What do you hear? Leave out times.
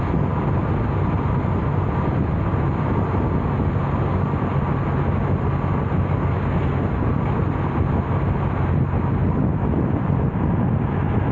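Touring motorcycle engine heard from the rider's seat: running at low revs while rolling slowly, with some changes in pitch.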